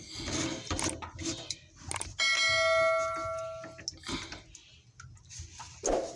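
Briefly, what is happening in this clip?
Kitchen tap running into a stainless steel sink and draining, to test a drain that has just been unclogged.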